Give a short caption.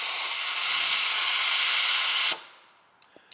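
A compressed-air nozzle blowing into the hydraulic passage of a Honda e-Drive transaxle's multi-plate overdrive clutch, applying the clutch as oil pressure would. It comes as two loud, steady hissing blasts.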